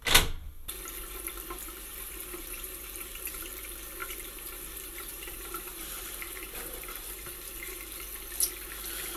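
A sharp knock, then a water tap running steadily into a sink for about nine seconds, cutting off suddenly near the end.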